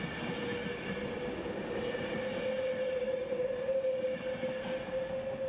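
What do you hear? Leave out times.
Class 390 Pendolino electric train pulling out, its carriages rolling past with steady running noise and a few high steady tones.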